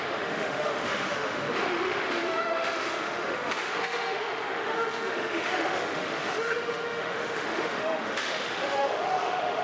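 Ice hockey play in a rink: sharp clacks of sticks hitting the puck and ice, about eight at irregular moments, over a steady murmur of spectators talking.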